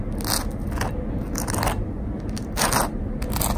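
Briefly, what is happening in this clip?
Table knife scraping butter across a slice of dry, crisp toast: runs of quick, scratchy strokes with short pauses between them.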